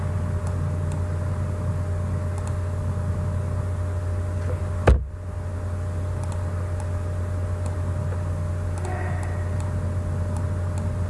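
Steady low background hum with a few faint constant tones, and one sharp click about halfway through.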